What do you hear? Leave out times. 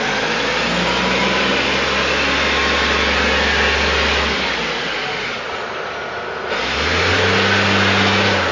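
Wheel loader's diesel engine revving up and down as its log grapple lifts and carries a heavy log.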